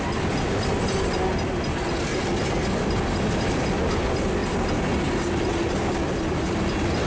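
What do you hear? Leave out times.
Loaded coal hopper cars rolling past at a level crossing: steady clickety-clack of steel wheels over the rail joints, with faint wheel squeal now and then. Underneath it the crossing's RRS mechanical bell keeps ringing in an even rhythm, with a flat and rather rough tone.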